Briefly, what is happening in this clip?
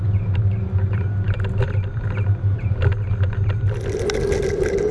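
Riding noise from an e-bike: a steady low rumble with frequent rattles and knocks over rough, cracked pavement.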